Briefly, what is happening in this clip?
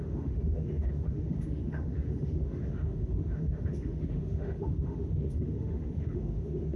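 Steady low roar of airliner cabin noise, engines and airflow heard from inside the cabin during descent, with a louder burst in the first moment. Faint passenger voices murmur underneath.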